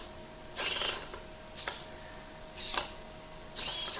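Hobby servo motors of a small Arduino-controlled robot arm whirring in short bursts about once a second as the arm steps between its programmed soft-limit positions.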